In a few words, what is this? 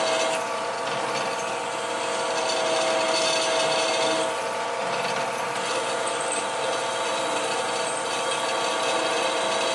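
drill press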